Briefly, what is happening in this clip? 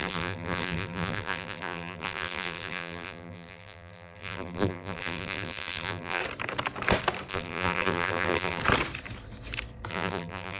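Cardboard doors of a paper advent calendar being torn open and pulled back: a run of short rips and crinkling paper noises.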